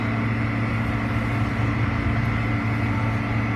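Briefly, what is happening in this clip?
Steady machine hum with a thin high whine above it, unchanging throughout.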